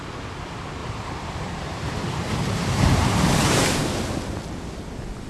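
Sea waves surging on a shore, one wave swelling to a loud crash about two and a half to three and a half seconds in and then washing away.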